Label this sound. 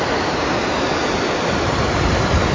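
wind and surf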